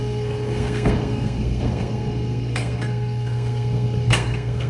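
Steady hum of running engine-room machinery, with a few sharp metallic clicks from a hand tool being handled at the engine's chain case. The loudest click comes near the end.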